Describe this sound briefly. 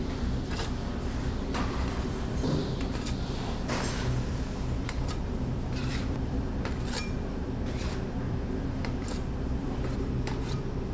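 Perforated aluminium baking trays clanking and clattering as they are handled, with frequent sharp metal knocks over a steady low hum of kitchen equipment.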